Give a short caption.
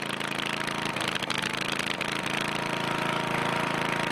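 Briggs & Stratton engine of a portable generator running under load from a plugged-in hair dryer, whose motor whine follows the engine.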